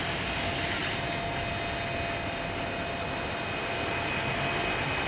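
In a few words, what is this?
flail mower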